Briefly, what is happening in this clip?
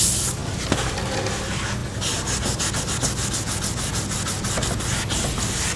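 Hand sanding of a car's painted body panel with a 400-grit abrasive pad: quick back-and-forth scrubbing strokes that feather the paint edge into a transition zone for primer.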